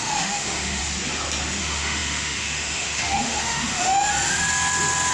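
Motor whine of a Richpeace automatic pattern sewing machine over a steady low hum. The whine drops in pitch as its motors wind down at the start, then rises again about four seconds in as they speed back up.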